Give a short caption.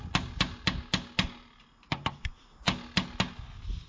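Keystone SK90 galvanised steel cavity lintel being tapped down into its mortar bed with a hand tool: a run of sharp metallic knocks in three quick bursts, some leaving a brief ring. The tapping brings the low end down to level.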